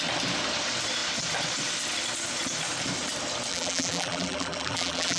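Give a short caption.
Camdex 2300 Series ammunition pull-and-put machine running continuously, giving a steady clatter as its tool-head cycles the cartridges.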